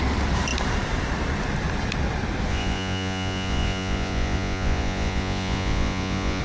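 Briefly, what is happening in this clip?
Street traffic with buses passing close by: a steady low rumble of engines and road noise.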